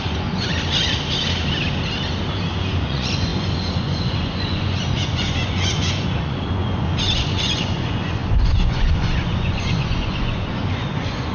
Soundscapes > Urban
Sitting at Las Heras Park - Morning (ST)
Recorded with Zoom H6studio XY built-in microphones.
Birds, Cars, Morning, Park, Sitting, Wind